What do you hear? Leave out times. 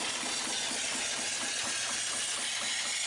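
Small vertical single-cylinder steam engine running steadily: a constant hiss of steam over a quick, even beat of the engine. It is belt-driving an alternator that is charging a battery, and the charging load slows it.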